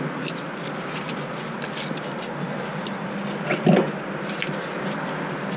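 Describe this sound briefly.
A spoon scraping scales off a whole redear sunfish held over a plastic colander. The strokes are short and irregular.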